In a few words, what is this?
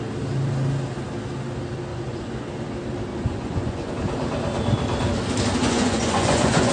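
metal clinks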